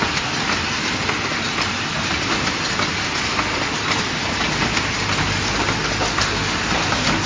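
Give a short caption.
Automatic garment-hanger clip assembly machine running: a steady mechanical clatter of many quick, irregular clicks over a hiss and a low hum.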